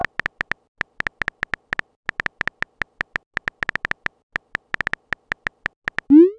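Phone keyboard typing clicks: rapid, irregular short ticks, several a second, as a text message is typed out. A short chime from the previous message being sent fades about a quarter second in, and a quick rising swoop sounds near the end.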